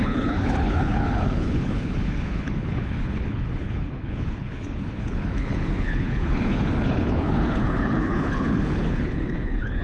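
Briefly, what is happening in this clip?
Wind rushing over the microphone and the rumble of Kraken, a Bolliger & Mabillard floorless steel roller coaster, with the train running at speed through its elements.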